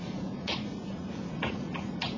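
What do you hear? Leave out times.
Chalk tapping and scraping on a blackboard as a heading is written.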